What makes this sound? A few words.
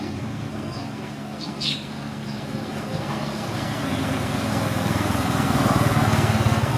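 motor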